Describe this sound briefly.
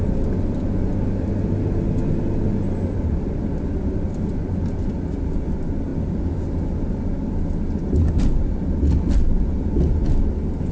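Steady engine and road rumble inside a moving car's cabin.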